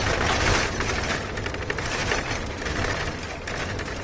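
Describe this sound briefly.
Noise inside a moving car.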